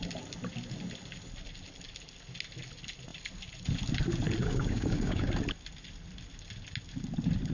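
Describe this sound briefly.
Scuba diver's exhaled bubbles rumbling from the regulator, heard underwater through the camera housing.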